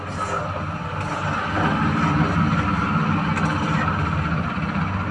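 Potato curry simmering in a non-stick pan while a plastic spatula stirs and mashes the potatoes, with a couple of light scrapes and taps against the pan, over a steady low mechanical hum.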